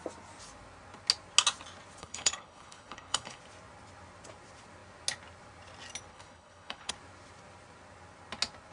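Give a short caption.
Steel cylinder-head bolts and washers clinking as they are handled and pushed into a cardboard template.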